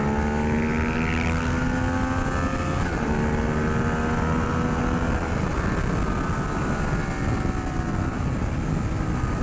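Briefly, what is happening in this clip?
Ducati Monster 821's Testastretta V-twin accelerating hard in a short burst.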